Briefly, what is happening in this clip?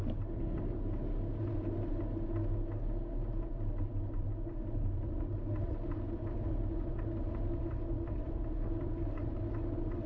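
A vehicle driving along at an even pace: a steady low rumble.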